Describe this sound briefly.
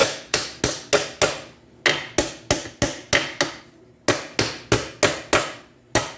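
Hammer tapping a steel bearing race into its bore in a Tremec TR3550 transmission's aluminium case.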